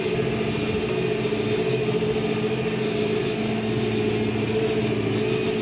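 John Deere 5100E tractor's diesel engine running steadily under load, heard from inside the cab while it drives along a hay windrow pulling a round baler.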